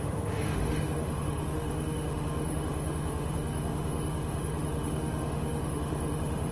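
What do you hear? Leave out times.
Hoover H-Wash 300 Plus washing machine spinning at 600 rpm with clothes in the drum: a steady motor and drum hum.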